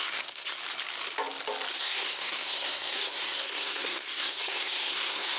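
Clear plastic packaging bag crinkling and rustling steadily as a foot pedal is unwrapped from it, with a few light clicks.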